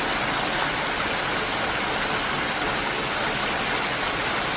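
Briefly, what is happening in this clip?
Steady rain falling, an even hiss of many drops.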